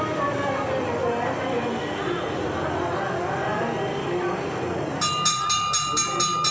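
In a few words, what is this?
bell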